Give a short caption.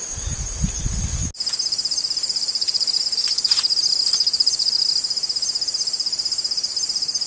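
Night insects chirring in a steady high trill.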